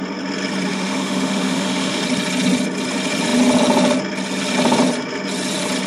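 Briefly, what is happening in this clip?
Wood lathe running steadily while a turning tool scrapes and cuts the spinning western red cedar.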